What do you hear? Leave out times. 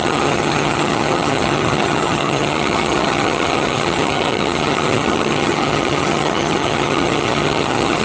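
A small engine running steadily at a constant speed, with a steady hum.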